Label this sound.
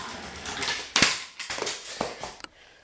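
knocking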